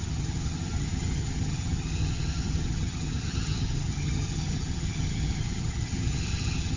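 Steady low rumbling outdoor background noise, with a few faint, short, high-pitched calls now and then.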